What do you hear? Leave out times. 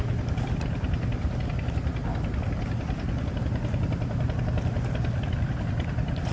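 A steady low rumble, with a faint haze of higher noise and a few faint ticks over it.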